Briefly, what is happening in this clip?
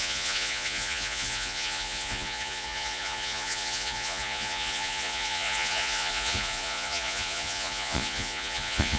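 Dark sauce sizzling and bubbling in a hot nonstick frying pan.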